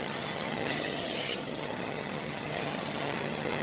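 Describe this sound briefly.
Double-stack intermodal freight cars rolling past on steel rails: a steady, loud rumble and clatter of wheels over the track.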